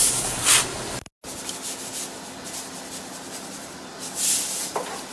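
Soft rubbing and handling noise, cut off by a brief dropout. About four and a half seconds in comes a short rustling hiss as dry pasta is shaken from its box into a pot of boiling water, followed by a small click.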